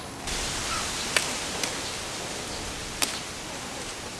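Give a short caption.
Round eggplants being picked by hand among leafy plants: several sharp snaps of fruit stems breaking off.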